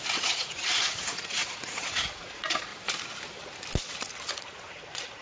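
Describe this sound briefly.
Dry twigs and sticks being snapped and laid on a stone hearth as kindling.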